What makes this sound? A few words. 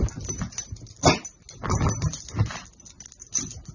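dog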